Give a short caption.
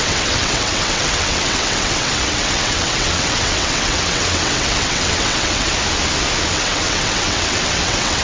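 Steady static hiss with a low hum beneath it, the background noise of a recorded phone line with nobody speaking.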